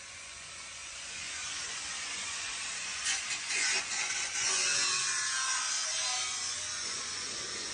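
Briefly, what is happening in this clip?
A power tool cutting into the car's sheet-metal rear fender, its motor whine dipping and rising as it bites.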